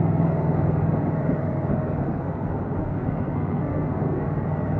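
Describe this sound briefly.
Yamaha Venture touring motorcycle's V4 engine on its stock mufflers, cruising under steady wind and road noise.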